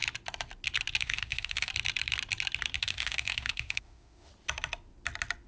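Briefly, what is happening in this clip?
Keys pressed on plateless Daji Seis Cero mechanical keyboards fitted with lubed Cherry MX Black and Gateron CJ linear switches.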